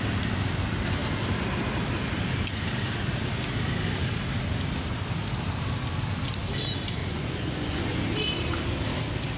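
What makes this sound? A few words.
traffic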